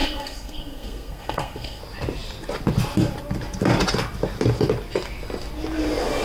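Plastic lid being fitted onto a plastic food container and pressed down by hand: a series of quiet plastic clicks and taps, the loudest about three and a half seconds in.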